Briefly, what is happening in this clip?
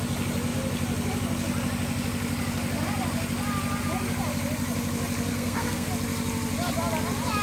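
A steady low engine hum running throughout, with faint voices.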